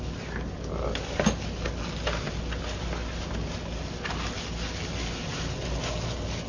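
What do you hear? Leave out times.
Plastic shrink wrap crinkling and crackling as it is torn and peeled off a vinyl LP sleeve, with sharp crackles now and then.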